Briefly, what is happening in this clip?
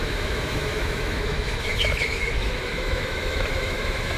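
Electric indoor go-kart on the move, its motor whine rising and falling in pitch with speed through the corners, over a steady low rumble of the kart rolling on the track.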